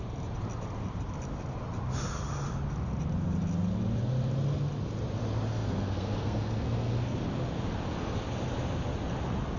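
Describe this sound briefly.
Traffic on a busy multi-lane road passing close by, a steady hum of engines and tyres.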